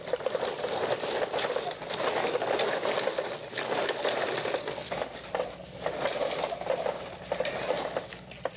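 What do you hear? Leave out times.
Plastic toy dump trucks rolling over dirt and gravel, their wheels and loaded bodies giving a continuous crunching rattle that pauses briefly a few times.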